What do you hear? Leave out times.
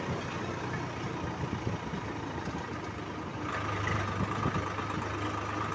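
Diesel tractor engine running steadily as the tractor drives along.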